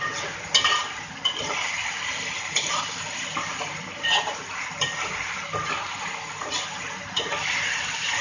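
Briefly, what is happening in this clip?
Chicken sizzling as it is stir-fried in a steel wok, with a metal spatula repeatedly scraping and clinking against the wok as it turns the pieces.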